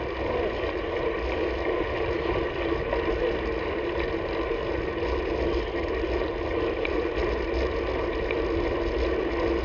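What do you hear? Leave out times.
Steady rush of wind and road noise from a road bike in motion, picked up by a camera mounted on its handlebar.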